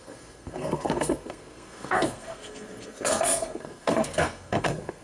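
Plastic cling film crinkling and a knife clicking against a plastic tray as the wrapping is cut away from a beet-cured salmon fillet, in several short, irregular spells of handling noise.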